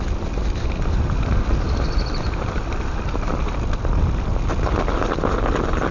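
Riding over a rough woodland track and onto a muddy, snowy field: a steady low rumble, with a run of knocks and rattles about five seconds in.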